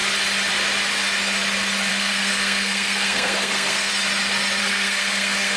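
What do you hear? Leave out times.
Vertical band saw running and sawing lengthwise through a log fed on a hydraulic carriage: a steady sawing noise over a constant motor hum.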